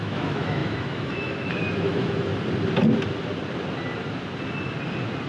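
Steady background noise of a small shop with traffic-like hum, and a single short knock or clunk a little past halfway through, with the handling of drinks bottles at a shop cooler.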